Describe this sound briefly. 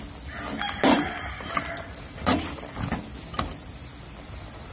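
A metal ladle stirring a thick chicken curry in an aluminium pot, with three sharp metallic knocks of the ladle against the pot spread across the stretch and lighter scraping ticks between them.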